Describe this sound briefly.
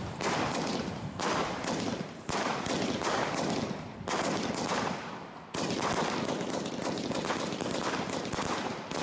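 Lesli 'Special Effects' consumer firework cake, a fused box of small-calibre tubes, firing shot after shot.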